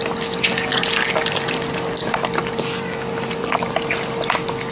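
Raccoon chewing grapes: irregular wet smacking clicks, with two sharper ones about two seconds in and near the end, over a faint steady hum.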